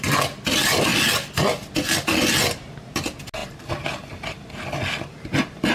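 Wooden spatula scraping and stirring sugar in oil across a frying pan, in repeated strokes that are loud for about three seconds and then softer and shorter. The sugar is being cooked slowly in the oil until it melts and turns golden brown.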